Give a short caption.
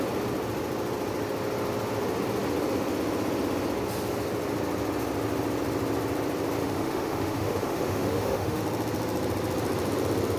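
Multi-head computerized embroidery machine stitching at about 930 rpm, its needle heads running in a steady, rapid mechanical clatter.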